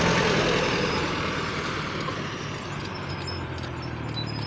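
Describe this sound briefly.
Road traffic.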